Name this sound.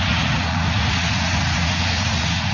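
tractor engine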